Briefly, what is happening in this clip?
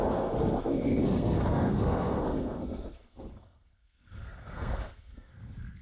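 Wind buffeting an action camera's microphone, mixed with trail noise from a downhill mountain bike at speed. It comes in uneven gusts with several brief dropouts.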